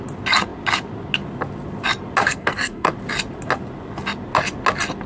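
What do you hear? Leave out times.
Two metal forks scraping and clicking against a plate as they shred cooked meat, in quick, irregular taps.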